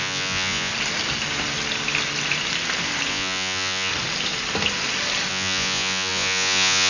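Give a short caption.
Marinated chicken pieces and masala paste sizzling in hot oil in nonstick pans, a steady sizzle with light stirring from a silicone spatula turning the pieces.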